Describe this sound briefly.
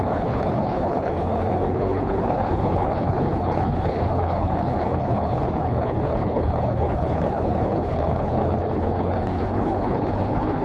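A KTM 950 SMR's 942 cc V-twin engine running at road speed under a steady rush of wind on the bike-mounted microphone, with a few brief rising revs.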